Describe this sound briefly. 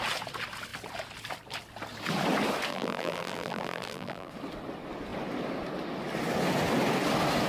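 Small waves washing onto a sandy beach.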